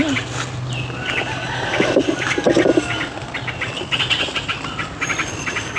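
Small birds chirping and calling in the surrounding trees, in short repeated notes, with a few dull knocks about two to three seconds in.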